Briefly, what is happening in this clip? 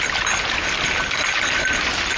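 Crackling and rustling of footsteps and dogs' paws on a leaf-covered forest trail.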